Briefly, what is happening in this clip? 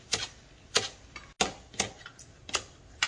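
Chef's knife chopping fresh parsley on a plastic cutting board.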